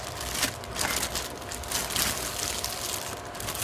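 Clear plastic wrapping crinkling and rustling in irregular bursts as a tripod is handled and pulled out of it.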